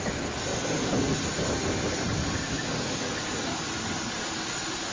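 GWR 2-8-0 steam locomotive No. 3850 with steam hissing loudly and steadily over a low rumble.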